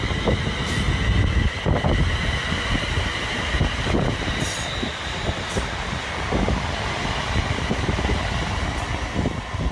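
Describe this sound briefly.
London Northwestern Railway Class 350 Desiro electric multiple unit running past along the platform, with a steady high electric whine from its traction equipment and a few sharp clicks. Wind buffets the microphone in low gusts.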